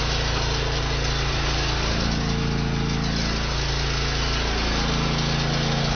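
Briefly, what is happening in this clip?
Petrol lawn mower engine running steadily while mowing.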